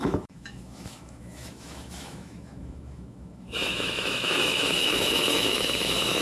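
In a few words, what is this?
whipped cream can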